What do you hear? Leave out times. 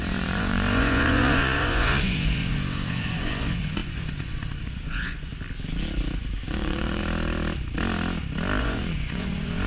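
Motocross bike engine revving up and down again and again as it is ridden round a dirt track, its pitch rising under throttle and dropping off between, over a steady rushing hiss.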